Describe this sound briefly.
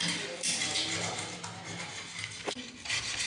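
Irregular scraping and small hard clinks of a hand tool against ceramic wall tiles as they are cleaned before grouting.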